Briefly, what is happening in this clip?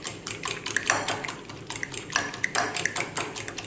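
A fork beating raw eggs in a ceramic bowl: quick, rapid clinks of the metal tines against the bowl as the eggs are whisked for an omelette.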